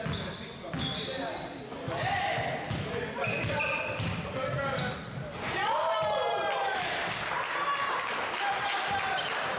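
Basketball game on a hardwood gym floor, echoing in the hall: the ball bounces, sneakers squeak in short high chirps, and players shout. A long call rises and falls in pitch around a dunk about five and a half seconds in.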